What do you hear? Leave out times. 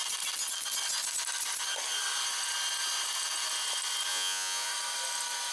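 Hand tools fastening the covers and oil pan onto an LS3 engine block.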